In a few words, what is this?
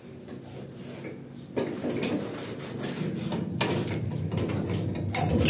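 scrubbing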